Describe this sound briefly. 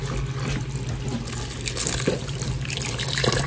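Water pouring in a stream into a pressure cooker pot full of stuffed grape leaves and cabbage rolls, splashing on the food as the pot fills.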